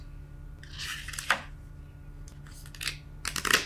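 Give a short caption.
Cardboard knife box and paper insert cards being handled during an unboxing: sliding, rustling and light tapping.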